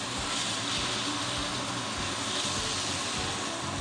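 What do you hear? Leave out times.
Steak searing in a hot cast iron pan: a steady sizzle.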